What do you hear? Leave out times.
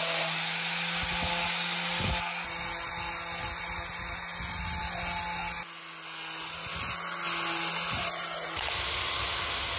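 Angle grinder with a sanding disc running against a bamboo cup spinning on a wood lathe: a steady, loud abrasive grinding over the motor's whine.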